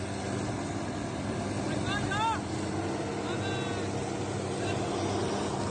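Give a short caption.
Diesel engines of two Preet combine harvesters running steadily while one tows the other, stuck in a ditch, out on a strap.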